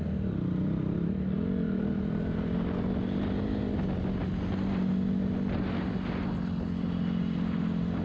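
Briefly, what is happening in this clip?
Racing vehicle's engine running at fairly steady revs, its pitch wavering slightly up and down.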